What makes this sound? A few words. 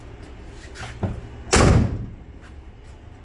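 car door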